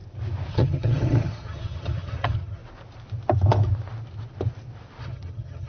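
Scattered clicks and light metal knocks from a ratchet wrench and gloved hand loosening an alternator mounting bolt, the loudest a pair of sharp clicks about three and a half seconds in, over a low steady hum.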